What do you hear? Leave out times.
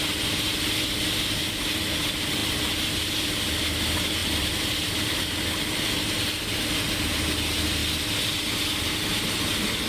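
Excavator-mounted saw attachment with a large hydraulically driven circular blade cutting through rock, a loud, steady grinding whine.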